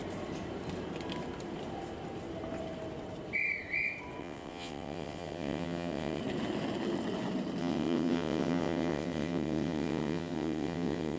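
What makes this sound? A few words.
train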